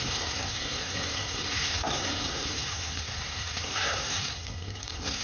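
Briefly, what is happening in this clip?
Dosa sizzling on a hot flat tawa, a steady hiss that slowly fades.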